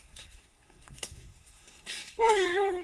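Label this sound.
voices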